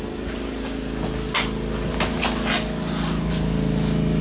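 A steady low mechanical hum that grows slightly louder in the second half, with a few light clicks, the sharpest about one and a half seconds in.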